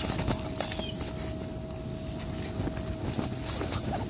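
Dogue de Bordeaux puppy moving about on the vinyl floor of an inflatable bounce house: scattered taps and scuffs of its paws and of plastic toy balls knocked about.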